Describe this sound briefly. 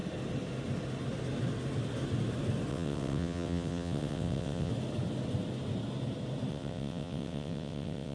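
Container freight wagons rolling past on steel rails.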